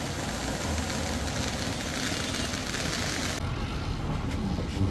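Flower pot (anar) firework fountain spraying sparks with a loud, steady hiss that cuts off abruptly about three and a half seconds in.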